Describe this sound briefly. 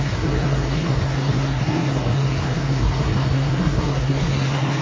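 xTool D1 laser engraver with a 20 W head running a job on an RA2 rotary: a steady hum of its cooling fan, air assist and motors while it engraves a painted glass.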